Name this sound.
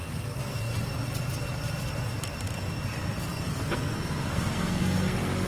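vehicle engine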